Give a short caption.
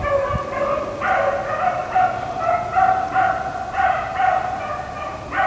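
A pack of beagles baying in full cry as they run a rabbit.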